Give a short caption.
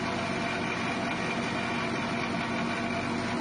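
Grass chopper machine driven by a 6.5 HP petrol engine, running steadily at speed while chopping elephant grass.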